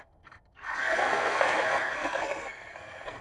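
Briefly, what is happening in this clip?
Battery-powered chainsaw cutting into a tree trunk with a steady electric whine.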